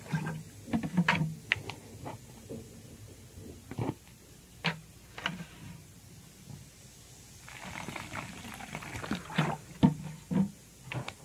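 Liquid bleach poured from a plastic jug through a plastic funnel into a bottle, heard in short spells, with a longer pour about seven and a half seconds in. Scattered clicks and knocks of the plastic jug, funnel and bottle being handled.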